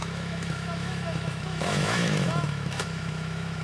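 Off-road dirt bike engine running steadily, then briefly revving louder about two seconds in.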